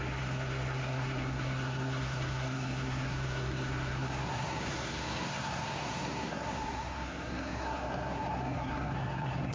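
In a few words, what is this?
excavator engine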